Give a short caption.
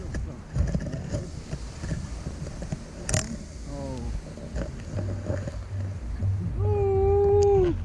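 Wind buffeting an action camera's microphone in a steady low rumble.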